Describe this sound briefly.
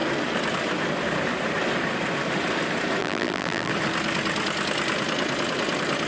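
Antique John Deere two-cylinder tractor engine running steadily under load as it drags a sled of stone blocks.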